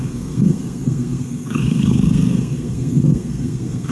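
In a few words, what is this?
cat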